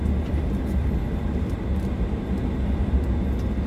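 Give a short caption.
Vehicle driving slowly on a dirt road, heard from inside the cabin: a steady low rumble of engine and tyres on the gravel, with a few faint ticks.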